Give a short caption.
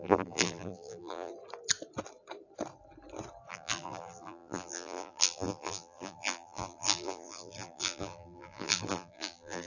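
Crispy deep-fried catfish being bitten and chewed close to a clip-on microphone: irregular sharp crunches and crackles throughout.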